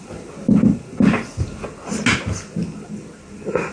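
Several short vocal sounds from a boy reacting to a sour apple Toxic Waste candy, coming in three groups: one about a second in, one halfway through, and one near the end.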